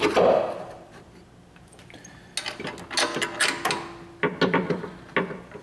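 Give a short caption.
A hand ratchet wrench clicking in repeated short bursts as bolts are run in and tightened, with some metal tool clatter.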